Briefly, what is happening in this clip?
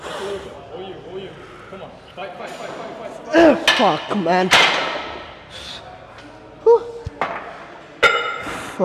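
A man grunting and exhaling hard as he strains through heavy reps of incline bench press on a Smith machine.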